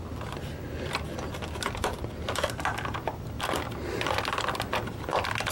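Plastic clicking and crackling from a Walthers Proto model passenger car's body and roof as it is twisted by hand to break the roof's retaining tabs loose. The clicks are scattered, some in short clusters, with the sharpest about five seconds in.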